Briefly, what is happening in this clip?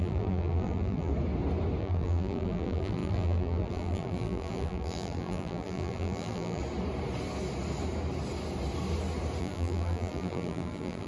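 CAF-built MTR Tung Chung line train running, heard from inside the passenger car.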